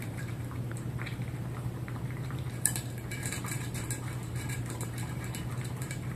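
Toy poodle eating from its bowl: faint chewing and small clicks of food and muzzle against the bowl, with one sharper click about two and a half seconds in.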